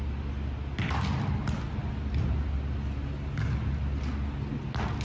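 A beach volleyball rally: the ball is struck by players' hands and arms in several sharp slaps a second or two apart, over a steady low hum.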